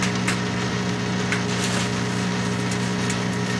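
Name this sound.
microwave oven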